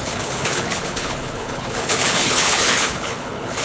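A West Highland White Terrier puppy scrambling about on a hardwood floor: scratchy, rustling noise, with a louder burst lasting about a second partway through.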